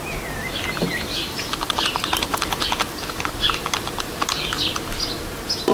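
Small birds chirping, then a run of quick light clicks. About five and a half seconds in comes a louder knock as a glass pot lid with a metal rim is set down on a metal cooking pot.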